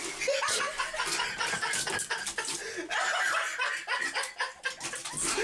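Laughter: repeated chuckling and snickering in short bursts.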